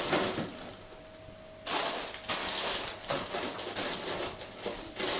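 Plastic packets of frozen chicken slices rustling and crinkling as they are handled and packed into a plastic freezer drawer, lighter at first and busier from about one and a half seconds in.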